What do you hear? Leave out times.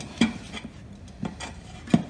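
Steel tire iron clinking and scraping against a lawn tractor wheel rim as the tire bead is pried onto the rim a little at a time: irregular metallic clinks and knocks, many with a short ring.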